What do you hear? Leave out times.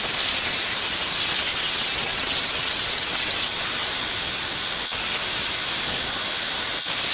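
CNC plasma cutting torch cutting 16-gauge steel plate.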